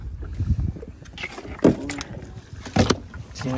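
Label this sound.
fish handling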